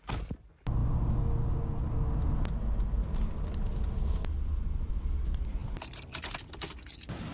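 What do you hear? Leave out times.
Van door shutting with a thump.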